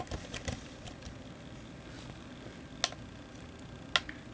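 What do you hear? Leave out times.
Hands handling a plastic water bottle: a run of small plastic clicks and crackles.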